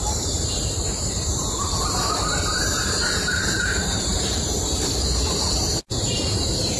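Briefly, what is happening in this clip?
Steady high-pitched insect chorus over a low outdoor rumble.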